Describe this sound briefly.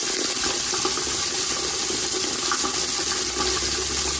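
Bathroom sink faucet running a steady stream of water into the basin and down the open drain: an even, unbroken hiss of running water.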